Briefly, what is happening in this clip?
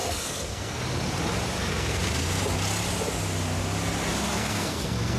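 Rock bouncer race buggy engine revving hard and repeatedly, its pitch climbing and dropping as the throttle is worked, with rushes of hiss over it.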